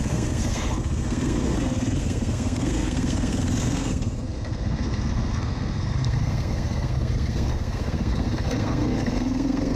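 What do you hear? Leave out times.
Enduro motorcycle engine running under load on a trail ride, its revs rising and falling again and again as the throttle is opened and eased.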